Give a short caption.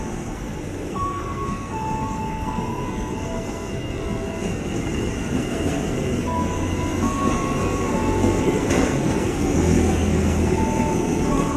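Electric commuter train, an ex-JR 205 series set, rolling past on the station tracks.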